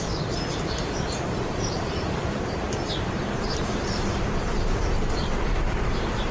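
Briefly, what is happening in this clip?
Outdoor background sound: small birds chirping now and then over a steady low rumble.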